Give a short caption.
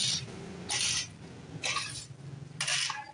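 Grass broom (jhaadu) swishing across a stone-tiled floor, sweeping dust and debris into a hand-held dustpan, with clinks and scrapes of the dustpan on the tiles.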